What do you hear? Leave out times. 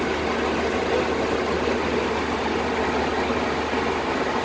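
Steady, even hum with a hiss over it: the constant background running noise of a Boeing 737 flight deck.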